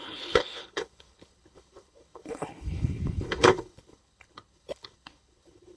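Handling noise from hands working at a soldering bench with wires, a soldering iron and tools: scattered small clicks and taps, with a louder low bump and rustle from about two and a half to three and a half seconds in.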